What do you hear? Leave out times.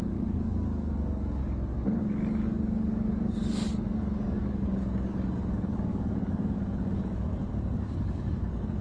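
V-twin ATV engine running while riding.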